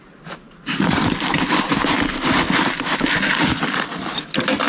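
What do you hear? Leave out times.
Metallic jangling, like steel traps and their chains, mixed with rustling and crackling. It comes in two stretches.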